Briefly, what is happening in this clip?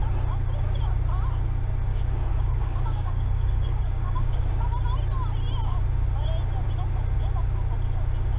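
A steady low hum throughout, with faint, indistinct voice-like sounds drifting over it.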